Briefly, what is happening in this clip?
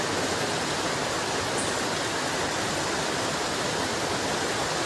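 Heavy rain falling steadily, an even hiss that holds the same level throughout.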